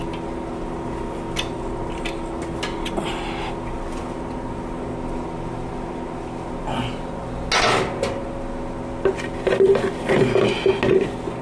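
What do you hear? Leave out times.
Metal clinks and clanks of a spanner working on the oil plug of an ELGI 3 HP air compressor's crankcase, opened to drain the oil. Scattered light taps come first.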